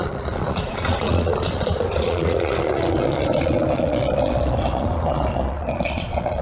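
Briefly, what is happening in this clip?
Soupy plaster of Paris and sand mix pouring from a plastic tub into a steel can.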